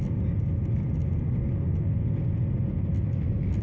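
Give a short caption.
Airbus A320 on its take-off roll, heard from a cabin window seat over the wing: the jet engines at take-off power make a loud, steady rumble with a steady tone above it.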